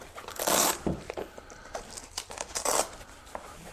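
Fabric roll-up antenna carry bag being handled and its straps pulled loose: two rasping tears, about half a second in and again near three seconds, with cloth rustling between.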